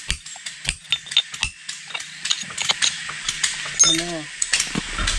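Three sharp knocks about two-thirds of a second apart in the first two seconds, then scattered lighter clicks, over a steady high hiss. A short vocal sound comes about four seconds in.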